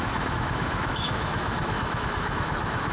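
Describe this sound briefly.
Motorcycle engine idling at a standstill, a steady low sound with an even fast pulse.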